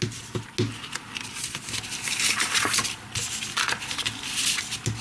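Designer paper being folded over and creased with a bone folder: soft rustling and scraping of the paper, with several sharp clicks and taps as the tool and paper meet the mat.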